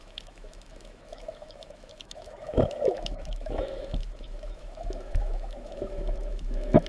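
Underwater sound heard through a camera housing: water moving and gurgling past it with a steady hum, scattered sharp clicks, and a few dull knocks, the loudest about two and a half seconds in and near the end, as a spear is worked along the seabed and a fish is speared.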